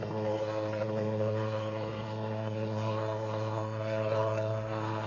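A steady engine drone, even in pitch, with no revving.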